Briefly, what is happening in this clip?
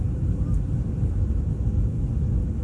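Jet airliner cabin noise on the landing descent: a steady low rumble of the turbofan engines and airflow, with a thin, steady mid-pitched hum running through it.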